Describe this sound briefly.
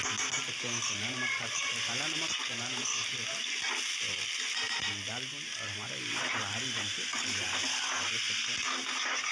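Potato pieces and peanuts being stirred and scraped around a metal kadai with a slotted metal spatula, over a steady sizzle of frying.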